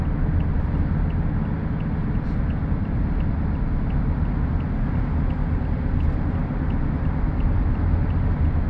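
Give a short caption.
Steady road noise inside a moving car: a low rumble of tyres and engine with some wind, unchanging while the car cruises.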